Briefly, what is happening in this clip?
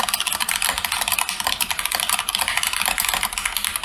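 Fast, continuous typing on a stock, unmodified Keychron K2 version 1 mechanical keyboard.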